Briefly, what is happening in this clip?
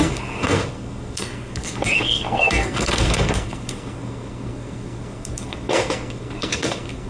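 Typing on a computer keyboard in scattered runs of clicks with pauses.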